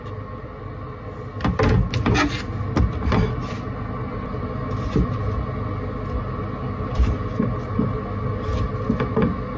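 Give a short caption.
Red bell pepper and garlic sizzling loudly in a frying pan while being stirred with a wooden spatula, with a low hum under it.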